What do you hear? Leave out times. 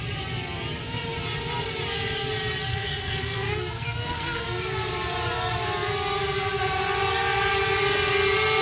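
DJI Spark quadcopter, fitted with prop guards, hovering and descending to land: its propellers hum with a wavering pitch that grows louder as it comes down.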